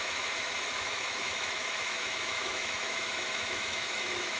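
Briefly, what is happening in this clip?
Magic Bullet personal blender running steadily, its blades churning a fruit-and-yogurt smoothie in the upturned cup: an even whir over a constant low hum.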